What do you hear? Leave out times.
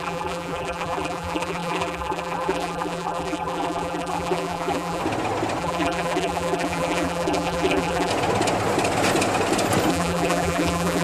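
BR Class 27 diesel locomotive's Sulzer six-cylinder engine working as it hauls a train of coaches toward the listener, growing steadily louder.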